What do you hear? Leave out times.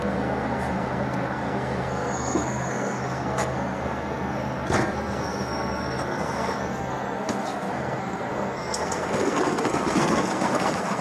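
A train running on the rails, a steady rumble of wheels with faint high-pitched squeals.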